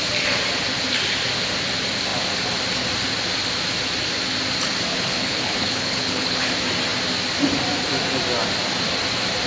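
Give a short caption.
CNC plasma tube-cutting machine running: a loud, steady hiss with a high steady whine.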